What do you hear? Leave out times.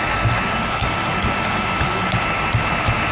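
Computer keyboard typing.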